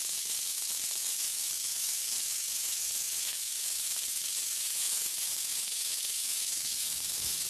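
Fireworks merged into a steady, dense hiss with no separate bangs.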